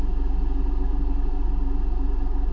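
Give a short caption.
Toyota Land Cruiser KZJ90's 3.0-litre turbodiesel engine running at steady revs while the vehicle drives slowly over soft beach sand, a constant drone with a deep rumble underneath.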